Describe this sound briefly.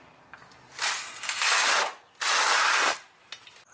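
Floor jack and ratcheting jack stand being worked under the car: a few metal clicks.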